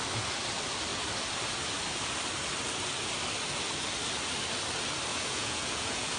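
A small mountain waterfall rushing steadily, a continuous even wash of falling water.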